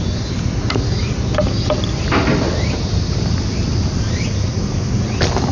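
Steady high-pitched insect chorus droning among the trees, with a few sharp clicks about a second and one and a half seconds in and some faint short rising chirps.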